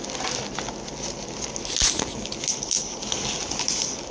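Parcel packaging being picked and torn open with fingernails: a sharp snap about two seconds in, then a few lighter clicks and crinkles.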